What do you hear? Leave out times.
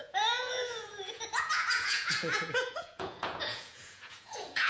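A young child's belly laughter, coming in several bursts with short breaks between them.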